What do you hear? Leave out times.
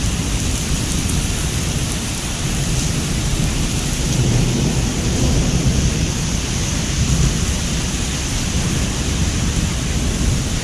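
Heavy pre-monsoon rain falling steadily on leaves, grass and wet paving, a dense even hiss with a deep low rumble underneath.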